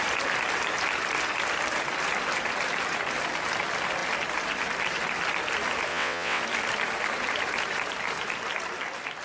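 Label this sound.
applause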